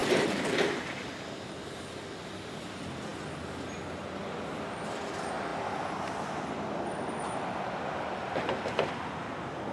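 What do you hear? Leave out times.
Road traffic passing close by: cars and a pickup truck going by one after another over a steady rumble.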